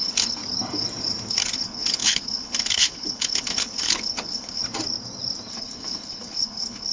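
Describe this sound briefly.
Hand ratchet on a long extension clicking in short bursts as it works the valve cover bolts.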